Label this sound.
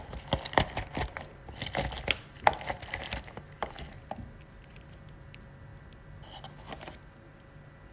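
citrus juicer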